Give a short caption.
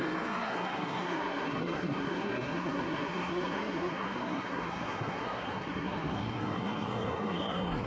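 Road traffic on a multi-lane city road: a steady rush of passing cars.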